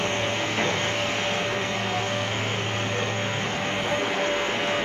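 PUR glue laminating and pressing line for sandwich door panels running: a steady, even mechanical hum of motors and fans, with a constant tone held throughout.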